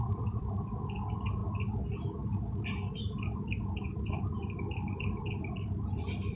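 Raccoon lapping water from a glass mug with its tongue: quick, wet little laps about four a second, over a steady low background noise.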